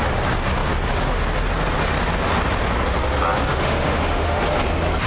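Steady rumble of road traffic, with a louder hiss coming in near the end.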